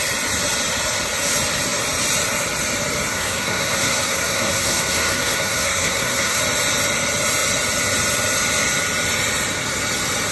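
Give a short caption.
AgustaWestland AW139 helicopter running on the ground, its twin turboshaft engines and turning rotors giving a steady high whine over a constant broad noise.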